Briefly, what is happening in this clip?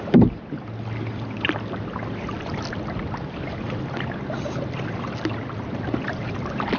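Kayak paddling: the paddle blades dipping and splashing in the water, with many small ticks throughout and one sharp knock.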